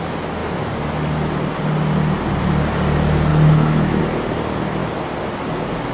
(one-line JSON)
{"title": "埔里鎮桃米里, Nantou County - Swallow sounds", "date": "2015-08-13 06:07:00", "description": "Swallow sounds, Traffic Sound, The sound of water streams\nZoom H2n MS+XY", "latitude": "23.94", "longitude": "120.93", "altitude": "464", "timezone": "Asia/Taipei"}